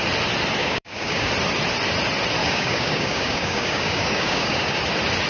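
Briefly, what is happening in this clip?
Tall waterfall plunging down a rock face into a pool: a steady, full rush of falling water.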